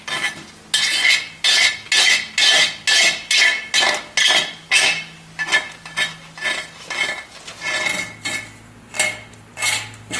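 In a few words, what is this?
razor blade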